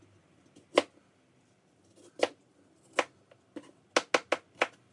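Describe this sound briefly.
Kitchen knife cutting apples on a cutting board.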